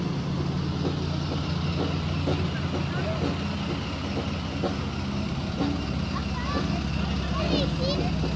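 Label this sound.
car engine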